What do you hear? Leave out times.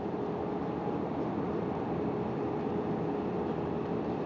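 Steady cabin noise of an Airbus A320 in descent: engine and airflow noise with a constant hum-like tone running through it, heard from inside the cabin by a window seat.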